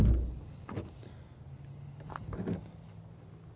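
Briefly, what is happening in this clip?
A few dull knocks and thumps as a hand bumps and taps against a travel trailer's fiberglass storage compartment doors.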